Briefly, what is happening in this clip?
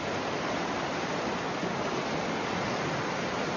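Nantahala River water rushing steadily, a dense, even hiss of flowing water.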